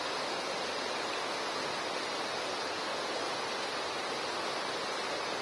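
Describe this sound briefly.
Steady rushing of a river current running through rapids, an even, unbroken water noise.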